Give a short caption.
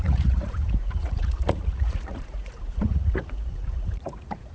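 Wind buffeting the microphone and water slapping against a small outrigger fishing boat on choppy water, with scattered light clicks and knocks.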